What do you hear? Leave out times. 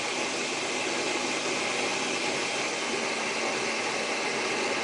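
Countertop blender running at a steady speed, pureeing cooked pumpkin.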